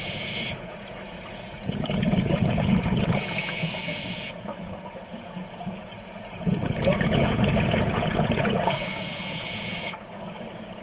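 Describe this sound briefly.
Scuba diver breathing through a regulator, heard underwater.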